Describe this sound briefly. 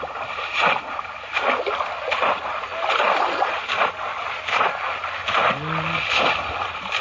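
Bamboo polo fish traps plunged again and again into shallow pond water, with legs wading through it.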